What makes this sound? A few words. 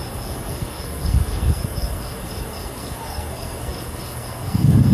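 cricket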